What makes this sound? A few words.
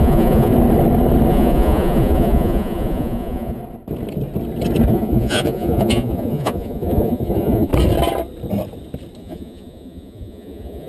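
car road noise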